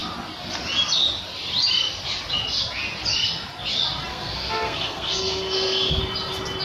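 Small birds chirping, many short, quick calls one after another. A steady tone joins about four and a half seconds in and holds for about two seconds.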